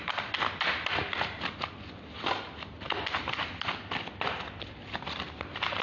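A deck of tarot cards being shuffled by hand: quick runs of crisp card flicks and slaps, coming in several spurts with short pauses between them.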